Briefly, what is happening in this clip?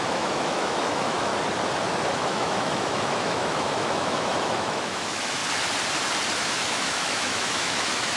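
Rushing water of a shallow river pouring over flat rock, a steady full rush.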